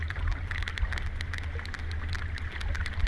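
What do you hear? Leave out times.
Sperm whales clicking underwater: a dense stream of sharp clicks over a steady low rumble, with a few louder clicks standing out now and then. These are the whales' social coda exchanges, a family 'conversation' of repeated click patterns.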